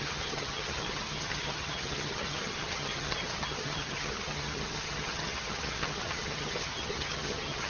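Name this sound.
rain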